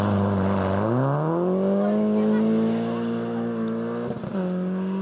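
Rally car engine accelerating hard, climbing in pitch over about a second and then held at high revs. There is a short break in the engine note about four and a half seconds in, then it pulls on steadily.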